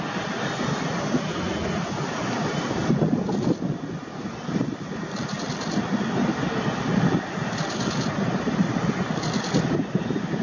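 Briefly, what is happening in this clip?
Jet engines of an Airbus A330 MRTT tanker running at low power as it taxis: a steady, rough low rumble with a few brief hissy patches.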